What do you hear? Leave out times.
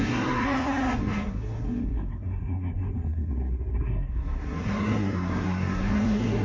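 Snowmobile engine running hard at high revs, its pitch rising and dipping as the throttle changes.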